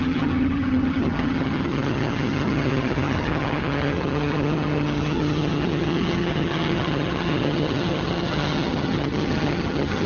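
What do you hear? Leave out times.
Motorcycle engine running at low speed in traffic.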